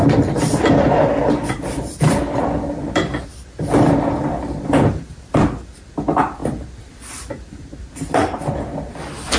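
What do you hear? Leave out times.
Hard plastic parts of a kids' electric ride-on car being handled and fitted together: an irregular run of clicks and knocks with some scraping and rubbing.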